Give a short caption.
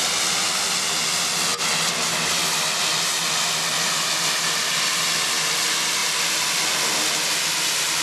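Twin turboprop engines of a Dornier 228 running as it taxis close by.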